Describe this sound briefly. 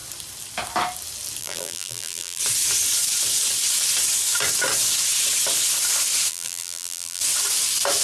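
Sliced beef and bitter melon sizzling in a hot skillet.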